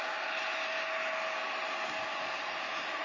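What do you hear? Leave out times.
Jet airliner engines running steadily.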